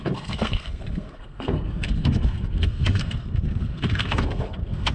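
Wind buffeting the microphone, with many sharp knocks and splashes as a hooked fish is lifted from the water and flops on the skiff's deck; the knocks come thickest in the second half.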